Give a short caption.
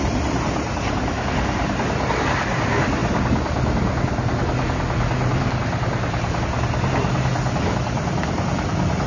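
Pressure washer jet spraying water onto a scooter: a steady hiss of spray over a low motor hum.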